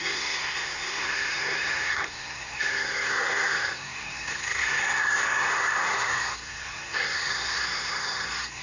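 Spindle gouge cutting into a spinning wood spindle on a lathe: a hiss of wood being shaved off in about five passes of a second or two each, with short breaks between, as a cove is cut. The lathe's motor hums low underneath.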